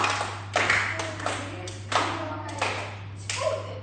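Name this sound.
hand clapping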